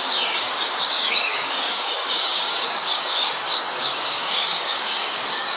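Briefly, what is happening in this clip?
Outdoor ambience picked up by a security camera's microphone: a steady chorus of high, insect-like trilling with scattered small bird chirps over a faint hiss.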